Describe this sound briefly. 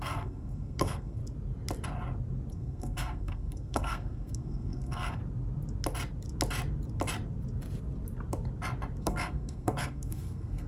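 Metal tool scratching the silver coating off a paper scratch card in quick, repeated short strokes.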